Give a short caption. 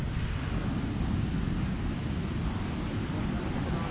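Surf breaking and washing up the sand in a steady rush, with wind buffeting the microphone.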